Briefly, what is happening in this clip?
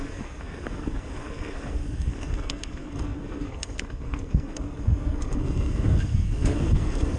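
Mountain bike riding fast down a dirt singletrack: tyres running over the dirt, wind on the microphone and the bike rattling and knocking over bumps, louder in stretches.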